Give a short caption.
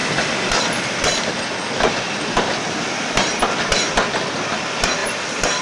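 Class 20 diesel locomotive passing close by at the head of a coach train.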